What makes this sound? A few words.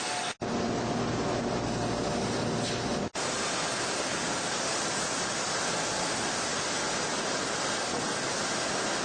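noise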